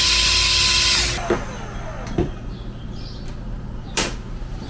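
Electric heat gun running with a steady fan blow, heating heat-shrink tubing on a wire end, then switched off about a second in and winding down. A few light knocks follow.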